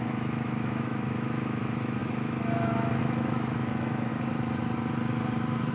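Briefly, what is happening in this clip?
A steady low engine hum that holds an even pitch, under general street bustle with faint distant voices.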